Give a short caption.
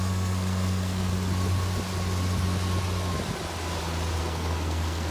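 Johnson 70 hp outboard motor running under way at steady speed, a continuous drone whose pitch eases down slightly, over the rush of water and wind from the moving boat.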